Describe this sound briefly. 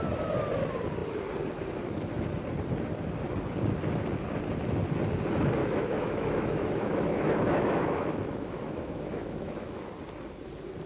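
Storm wind howling over a steady rush of noise.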